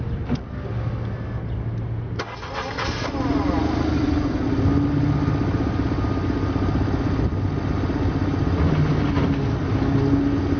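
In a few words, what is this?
motorcycle engine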